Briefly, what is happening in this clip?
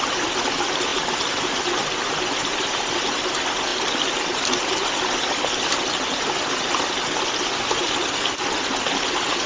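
Shallow stream flowing steadily over rocks, with a small cascade.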